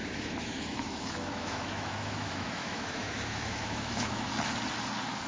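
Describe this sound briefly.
A car driving past on a wet road.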